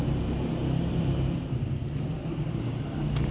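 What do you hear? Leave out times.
Steady low engine rumble.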